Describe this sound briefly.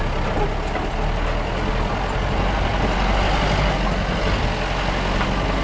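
Jeep engine running steadily under load with tyre and road noise on an off-road track, heard from inside the cab as a low, even rumble.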